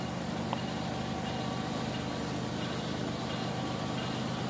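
Steady low engine drone of an approaching diesel locomotive, the level holding even.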